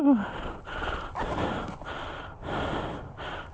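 A man's short falling groan, then quick, heavy breaths, two or three a second, as he strains free of tangling branches.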